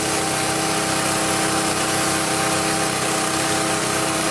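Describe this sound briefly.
Vacuum lifter's motor and vacuum pump running steadily, holding suction on a 1-inch steel street plate.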